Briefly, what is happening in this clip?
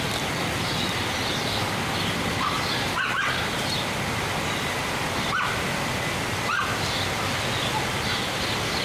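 A neighbourhood dog barking faintly in the distance.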